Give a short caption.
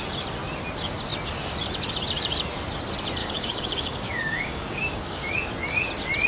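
Rufous-bellied thrush singing: phrases of clear, fluty whistled notes that glide up and down.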